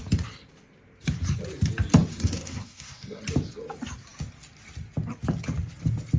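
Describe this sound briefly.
Japanese Chin's claws pattering and scrabbling on a parquet floor during rough play, with irregular soft thumps as the dog twists and rolls about.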